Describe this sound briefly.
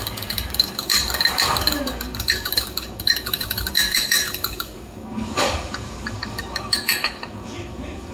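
Metal fork beating an egg in a small ceramic bowl: quick, ringing clinks of the fork against the bowl's sides.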